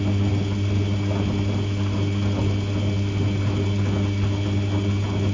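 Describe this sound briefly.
Currys Essentials washing machine running mid-cycle.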